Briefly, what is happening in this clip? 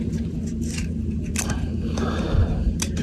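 Baseball cards stuck together by a sticky coating being gently peeled apart one at a time: scattered faint clicks and ticks of card stock, a few louder, over a steady low hum.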